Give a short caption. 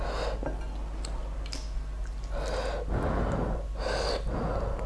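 Close-up eating sounds of a person slurping and chewing instant noodles in broth: small wet mouth clicks and chopstick taps throughout, broken by three loud slurps.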